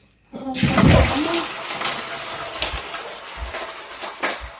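Water rushing with a steady hiss, starting suddenly with a knock about half a second in and slowly dying away, with a few light knocks later on.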